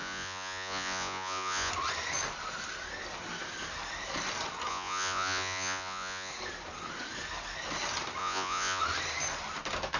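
Scalextric Ford Focus WRC slot car's small electric motor whining as it laps the track, the pitch rising on each straight and falling away for each corner, over and over, with frequent clicks. It cuts off at the very end.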